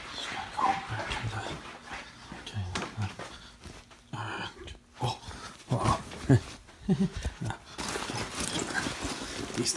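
A pet dog whimpering and whining, with a high whine about halfway through, among rustling and handling noise.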